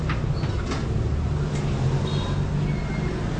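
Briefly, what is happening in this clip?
Steady low rumble of road traffic going by, with a few short clicks and brief high tones on top.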